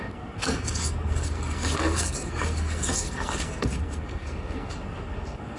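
A rubber serpentine drive belt being pulled out by hand, with several soft knocks and scrapes as it rubs against the pulleys and engine parts.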